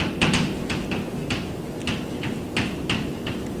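Chalk tapping and scratching on a blackboard while writing: a quick, irregular series of sharp clicks, about three a second.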